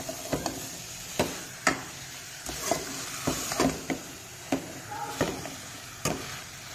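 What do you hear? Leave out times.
Metal spoon stirring cubed potatoes through masala in a metal pot, scraping and knocking against the pot's sides at irregular intervals, over a steady sizzle of frying.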